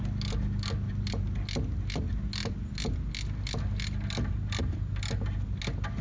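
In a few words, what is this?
ratchet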